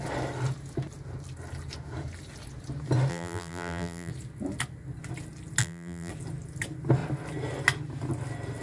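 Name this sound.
kneading meat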